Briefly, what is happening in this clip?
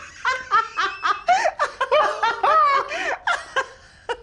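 A man and a woman laughing hard together, in quick pitched bursts that gradually space out and weaken as the laughter dies down.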